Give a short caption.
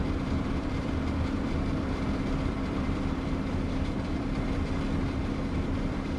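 Diesel bus engine and automatic gearbox heard from inside the passenger saloon, running steadily.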